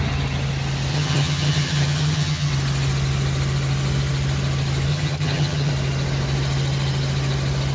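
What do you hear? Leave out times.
Robinson R44 helicopter heard from inside the cabin: its six-cylinder Lycoming piston engine and rotors make a loud, steady drone with a constant low hum during lift-off and climb-out.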